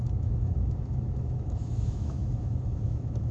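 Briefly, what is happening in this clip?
Car driving on a snow-covered road, heard from inside the cabin.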